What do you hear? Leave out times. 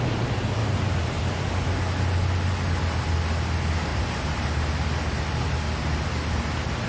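Loud, steady rush of water pouring through the dam, with a deep low rumble underneath.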